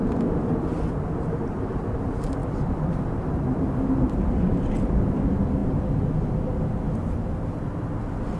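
Steady drone of road traffic on the bridge overhead: a continuous low rumble with a faint hum, swelling slightly around the middle.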